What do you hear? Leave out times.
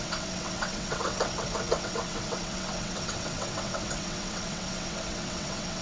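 Computer keyboard keys clicking: a few scattered keystrokes.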